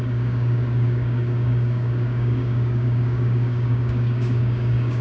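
Steady low electrical hum from a machine's open control cabinet, with a few faint clicks near the end.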